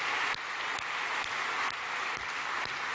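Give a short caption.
Audience applauding.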